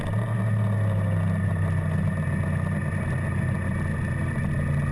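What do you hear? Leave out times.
Motorcycle engine running at speed on a race track with two people aboard, loud and steady.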